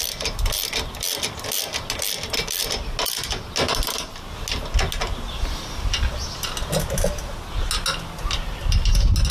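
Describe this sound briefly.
10 mm socket ratchet clicking in quick runs as nuts are tightened onto bolts held still with an Allen key.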